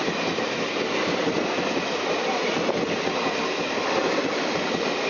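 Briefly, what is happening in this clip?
Horn of a WDG3A ALCO diesel-electric locomotive blaring as it passes at speed.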